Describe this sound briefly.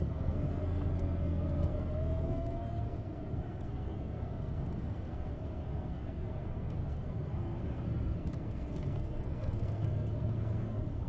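Running sound inside the cabin of an Isuzu Erga CNG (compressed natural gas) city bus, PDG-LV234N2 modified.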